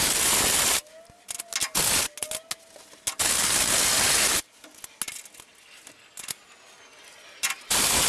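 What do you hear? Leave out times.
Cordless drill spinning a step drill bit (unibit), hogging out a small pilot hole in a metal frame tube to about 3/4 inch.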